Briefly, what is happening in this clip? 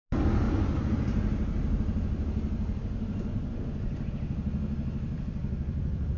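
Helicopter flying over.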